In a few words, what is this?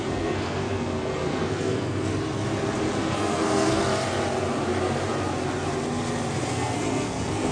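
race car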